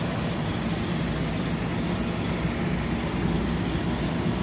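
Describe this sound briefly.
A steady low rumbling hum with a hiss above it, unchanging throughout.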